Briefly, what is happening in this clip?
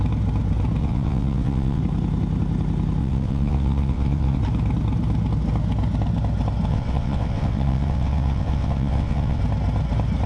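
Harley-Davidson CVO Road Glide ST's Milwaukee-Eight 121 V-twin running through an aftermarket SP Concepts 2-into-1 exhaust, with stock cam.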